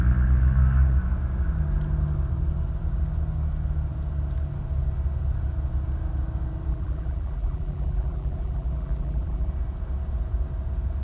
We were all extremely surprised (alarmed even) when this huge fossil fuel machine moved closer and closer to the mics and then receded. Nobody know what it is (probably a large tractor). It led to much speculation in the chat. Other works sounds are audible in the far distance - also unknown. There is no wind, the generator is not rotating, but still hums continuously and twangs occasionally.
24 March 2021, 19:15